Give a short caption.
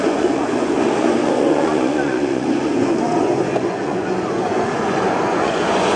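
Several speedway bikes' 500 cc single-cylinder methanol engines racing round a dirt oval, several at once, their pitch wavering up and down as the riders accelerate down the straights and back off into the turns.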